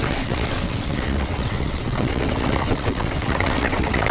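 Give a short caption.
Wind buffeting the microphone while a mountain bike descends fast over a dry, leaf-covered dirt trail, its knobby tyres crackling and rumbling over the ground without a break.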